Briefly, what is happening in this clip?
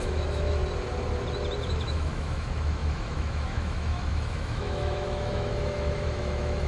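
A fire engine's diesel engine running steadily as it backs slowly into its bay.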